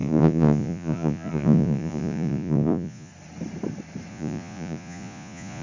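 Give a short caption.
Jeep Wrangler engine revving in repeated bursts as it crawls over rock around a boulder.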